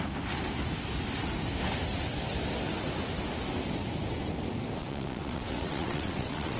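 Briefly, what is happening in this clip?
Heavy shore break from large hurricane swell: waves crashing and whitewater surf rushing up the beach, with wind buffeting the microphone.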